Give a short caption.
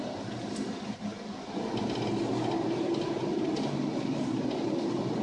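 Steady low rumble aboard a chemical tanker in a storm: engine, wind and heavy seas blended together, heard from behind the bridge windows.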